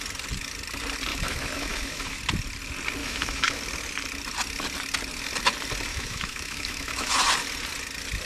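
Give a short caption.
Mountain bike riding down a dirt trail: a steady rumble of tyres on packed dirt and wind on the microphone, with a few sharp knocks from bumps.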